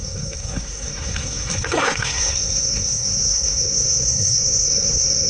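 A fish dropped into a plastic bucket of water makes a short splash about one and a half seconds in. Steady high-pitched insect buzzing, crickets, runs underneath.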